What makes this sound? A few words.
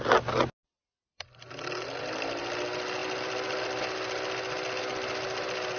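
surf wax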